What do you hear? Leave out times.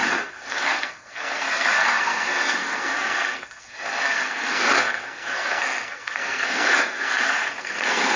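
Homemade paper-plate ocean drum tilted back and forth, its dry filling sliding across the plate in a surf-like hiss.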